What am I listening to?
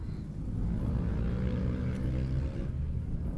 Soundscapes > Other
Supermoto Polish Championship - May 2025 - vol.10 - Racing Circuit "Slomczyn"
Recorded on TASCAM - DR-05X; Field recording on the Slomczyn racetrack near Warsaw, PL; Supermoto Championship.